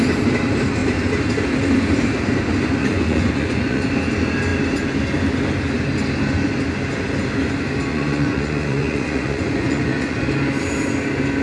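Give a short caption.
Union Pacific double-stack intermodal train rolling past: a steady, loud running noise of steel wheels on rail as the loaded well cars go by.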